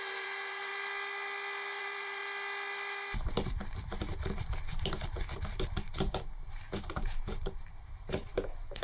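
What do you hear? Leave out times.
A few sharp handling clicks.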